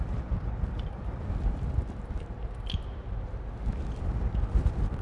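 Cables rubbing and clicking lightly against the plastic housing of a robot arm as they are pulled out by hand, over a low, uneven rumble.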